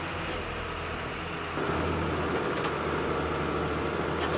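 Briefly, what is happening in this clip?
Doosan wheeled excavator's diesel engine running steadily.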